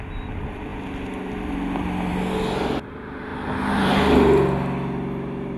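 Dodge Challenger 392 HEMI's 6.4-litre V8 engine running as the car drives by, growing louder on its approach. The sound breaks off sharply about two and a half seconds in, then swells to its loudest as the car passes and fades as it drives away.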